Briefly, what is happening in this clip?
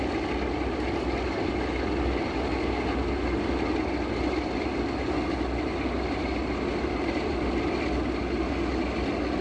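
Aircraft engines running steadily at close range: a loud, even noise with a few thin, steady whining tones over it, neither rising nor falling.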